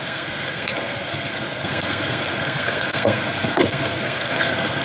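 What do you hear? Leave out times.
A metal ice-cream scoop working ice cream out of a paper pint tub into a glass bowl: scattered scrapes, clicks and taps.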